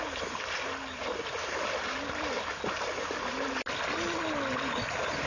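River water trickling and splashing around wading legs, with a low call that rises and falls repeated about once a second.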